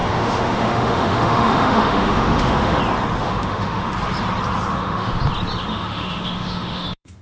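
Steady outdoor background rush, with small birds chirping in the second half; it cuts off suddenly near the end.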